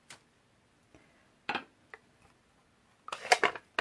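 A few light, scattered clicks and taps of small craft supplies being handled and set down on a work surface, with a quick cluster of clicks near the end.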